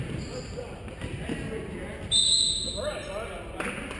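A basketball bouncing on a hardwood gym floor amid voices. A referee's whistle is blown once, just past halfway, for under a second; it is the loudest sound.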